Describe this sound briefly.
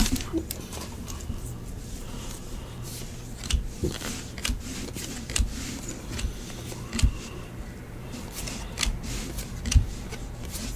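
Foil trading-card pack wrapper torn open and crinkled by hand.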